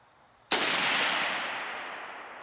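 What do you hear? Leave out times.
A single shot from a Chinese-made Norinco AK-47 rifle.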